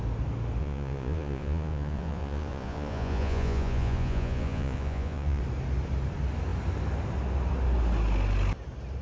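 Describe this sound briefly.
Double-decker bus engines running and passing in street traffic, a steady low rumble under road noise.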